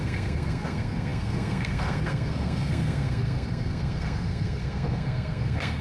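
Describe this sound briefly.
Steady low rumble of a vehicle engine running close by, with a few light metallic clicks of starter-motor parts handled on a workbench: the drive pinion being fitted onto the armature shaft.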